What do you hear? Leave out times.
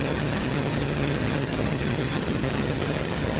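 Grain train of covered hopper cars rolling past at steady speed: a continuous rumble and rattle of steel wheels on the rails.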